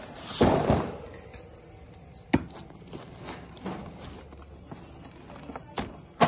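A cardboard box being handled and its taped seam cut open with scissors: scraping and rustling of cardboard, with a few sharp clicks and thuds. The loudest handling comes near the end.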